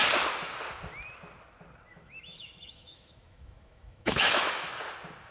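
Two shots from a BinTac T9 9mm semi-auto PCP air pistol, about four seconds apart, each a sharp crack that fades over about a second.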